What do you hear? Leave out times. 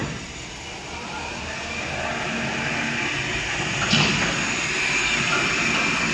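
Automatic napkin tissue folding machine (XY-OQ-7000A) starting up.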